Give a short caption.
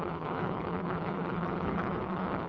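Quadcopter electric motors and propellers running right beside the onboard camera's microphone: a loud, steady whirring drone with a constant low hum, its level wavering slightly but never stopping.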